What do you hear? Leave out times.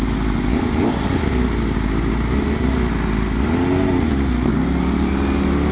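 BMW M1000RR's inline-four engine running through a full titanium SC-Project exhaust while riding, its pitch rising and falling with the throttle.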